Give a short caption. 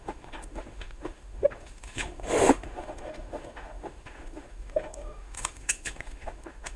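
A person slurping long strands of thin noodles from a bowl of soup and chewing them.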